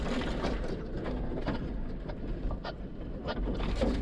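Jeep driving slowly over a rough dirt trail: a steady low rumble of engine and tyres, with frequent clicks, knocks and rattles as it crawls over rocks and bumps through tight brush.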